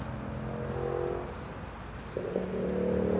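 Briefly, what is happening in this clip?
A motor engine running nearby.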